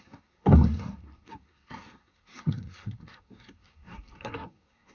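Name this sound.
gas can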